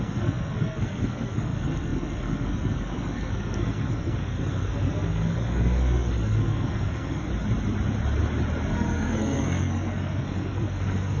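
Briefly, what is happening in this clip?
Rainwater gushing from a drain pipe outlet and splashing onto wet ground in heavy rain: a steady rushing, splashing noise.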